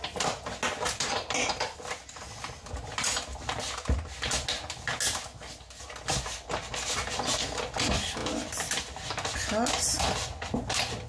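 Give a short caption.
Manual die-cutting machine being cranked, the clear plastic cutting plates with a metal die and cardstock passing through the rollers with irregular clicks, knocks and plastic clatter.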